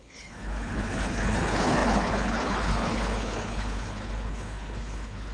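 A motor vehicle going past. Its engine and road noise swell to a peak about two seconds in, then ease off to a steadier hum.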